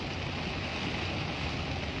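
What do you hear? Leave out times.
Heavy rain falling on a car's roof and windshield, heard from inside the cabin, with the car's running and road noise underneath. It is a steady, even wash of noise.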